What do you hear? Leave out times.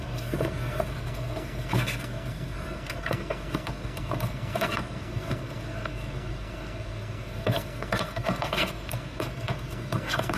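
Hands unpacking an iPhone box: irregular clicks, taps and crinkles of plastic wrap, the cardboard box and its inner tray, with a low steady hum underneath.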